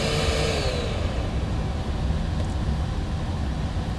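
Steady low background hum, with a faint steady whine that drops in pitch and dies away about a second in.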